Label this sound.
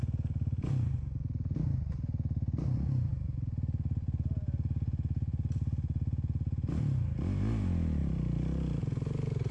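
dirt bike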